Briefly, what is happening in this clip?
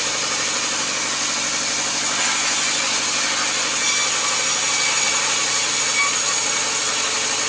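Large sawmill band saw and its drive machinery running with a steady, unchanging drone of several steady tones.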